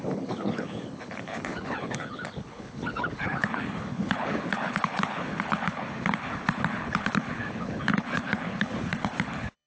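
A flock of wild geese honking in flight, many overlapping calls. From about three and a half seconds in, a rapid run of sharp, loud cracks dominates over the calls, then the sound drops out briefly near the end.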